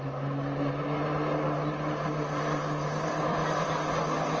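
Jet ski engine running at a steady pitch as it pumps water through the hose to a flyboard, lifting the rider out of the water.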